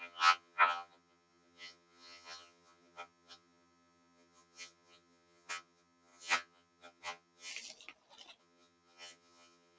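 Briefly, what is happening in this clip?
Scissors snipping through bubble-wrap packing, in scattered irregular cuts with brief crinkling of the plastic between them.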